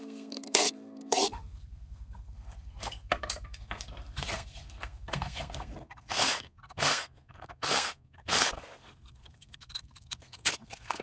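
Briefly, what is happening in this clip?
Handling noise of an old hard drive being taken apart: scrapes, clicks and knocks of circuit boards and the metal casing being lifted and moved.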